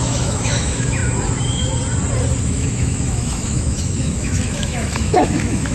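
Outdoor hillside ambience: a steady low rumble with faint bird and insect calls, and a short call rising and falling about five and a half seconds in.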